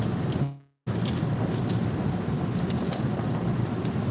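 Hands breaking apart a pomegranate and picking its seeds into a stainless steel bowl: soft crackling of the peel and faint light ticks over steady room noise. The sound cuts out briefly just before a second in.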